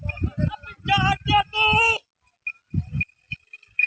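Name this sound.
voice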